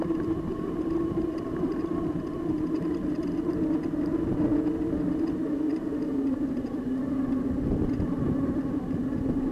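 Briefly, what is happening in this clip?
Electric mountain bike's motor whining steadily at about quarter power, its pitch sagging and picking up again a few times with speed, over a loud, rough rumble with knocks from the bumpy dirt trail.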